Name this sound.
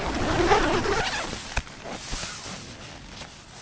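zipper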